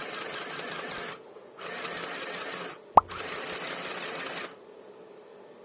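A compact electric sewing machine runs in two bursts of stitching through satin fabric: a short one at the start and a longer one of about three seconds that stops about four and a half seconds in. A single sharp thump, the loudest sound, comes a little past two and a half seconds in.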